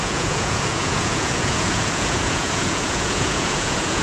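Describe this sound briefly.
Mountain stream rushing over a small weir.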